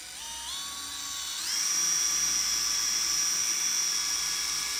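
Cordless drill spinning a center drill into a broken steel screw: the motor starts up and its whine steps up twice in pitch over the first couple of seconds as the trigger is squeezed further, then holds a steady high whine while cutting.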